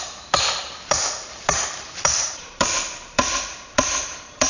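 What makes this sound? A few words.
axe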